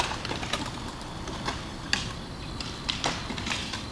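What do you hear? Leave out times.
Irregular sharp clacks and knocks of skateboards on concrete, about eight in all, scattered over a low, steady background noise.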